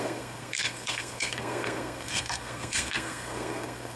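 Hard plastic Lego pieces clicking and knocking as a built figure is handled: about half a dozen sharp, irregular clicks, the loudest about three seconds in.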